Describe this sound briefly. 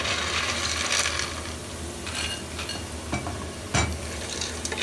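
Slotted spoon scraping through oil-fried tube pasta in a nonstick pot, with the toasted pasta clattering into a glass bowl and a light sizzle of hot oil. There are many small clicks and knocks.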